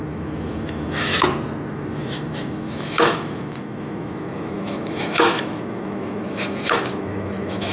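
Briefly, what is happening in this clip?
Kitchen knife chopping on a cutting board.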